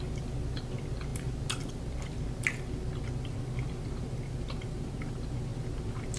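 Two people chewing a hard gummy candy with their mouths closed: faint, scattered mouth clicks and smacks over a low steady room hum.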